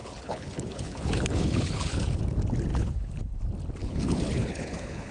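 Hooked rainbow trout thrashing and splashing at the water's surface beside a boat, then being scooped up in a landing net, with wind buffeting the microphone in heavy low rumbles.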